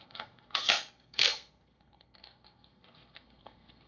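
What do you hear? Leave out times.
Nerf AccuStrike Falconfire dart blaster being primed and triggered.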